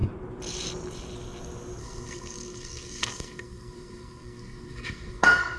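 WD-40 aerosol can spraying in a steady hiss for about three seconds, filling a fuel injector. Near the end, a single sharp metallic clink with a brief ring.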